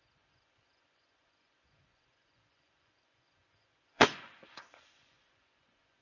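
.45-70 rifle fired once, a single sharp, loud report about two-thirds of the way in, followed about half a second later by a fainter second crack.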